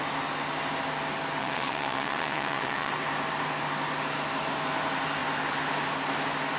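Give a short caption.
Turbofan engines of taxiing jet airliners, among them a Boeing 767-300, running at low taxi thrust: a steady hum and whine with several held tones.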